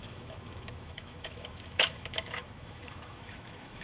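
Scattered light clicks and taps from handling a plastic rain gauge and from footsteps on wet, gritty ground. One sharper click comes about two seconds in, with a couple of smaller ones just after.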